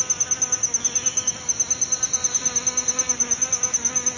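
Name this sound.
pigeon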